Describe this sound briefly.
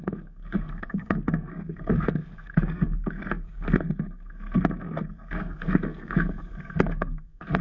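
Water splashing and lapping against a stand-up paddle board, in many quick, irregular splashes.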